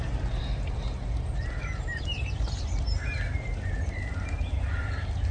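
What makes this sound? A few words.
birds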